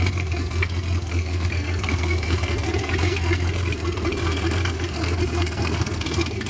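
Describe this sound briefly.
MerCruiser 188's Ford 5.0 V8 marine engine idling steadily, running well.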